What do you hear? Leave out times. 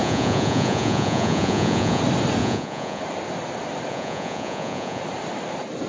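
River water rushing through the open sluice gates of a barrage and churning in rapids below.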